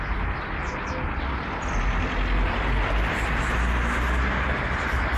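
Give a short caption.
Steady rushing noise with a low rumble that swells and fades.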